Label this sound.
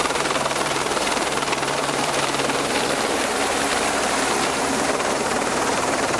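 helicopter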